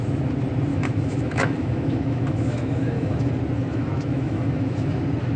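Steady low machine hum, with two short clicks about a second and a half and one and a half seconds in.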